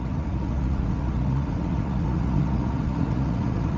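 Steady low rumble of a car driving along a road: engine and tyre noise.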